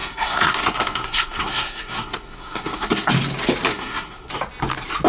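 Foil trading-card packs and stacks of cards handled on a tabletop: a run of crinkles, light clicks and rustles. There are a few short vocal sounds, the loudest near the end.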